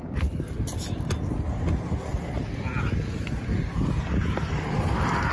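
Phone-microphone handling noise and wind rumble while the exterior service door of an RV's cartridge toilet is worked open by hand, with a few sharp clicks from the door and latch, about a second and a second in.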